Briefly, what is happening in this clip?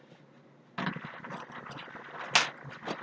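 Luggage being handled.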